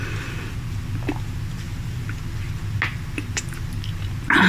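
Small mouth sounds of a person drinking a smoothie through a straw: a sharp click about three seconds in, and a short breathy burst near the end.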